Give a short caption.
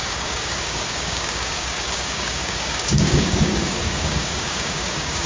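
Steady rain during a thunderstorm.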